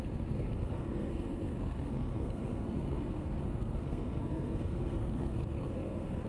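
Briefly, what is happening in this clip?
Steady road and engine noise inside a moving car's cabin: an even low rumble that holds level throughout.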